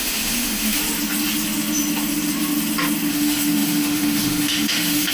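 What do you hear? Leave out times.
Metal cookware clinking and scraping as a spatula works a frying pan on a gas stove, a few sharp clinks over a steady hiss.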